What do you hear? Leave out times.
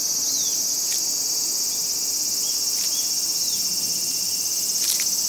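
Cicadas singing: a loud, steady, high-pitched sizzling drone that starts abruptly, with faint short chirps over it at times.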